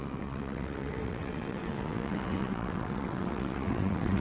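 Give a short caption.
2017 Kia Rio's engine running steadily.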